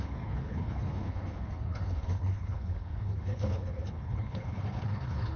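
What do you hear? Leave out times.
Tram running past on street track.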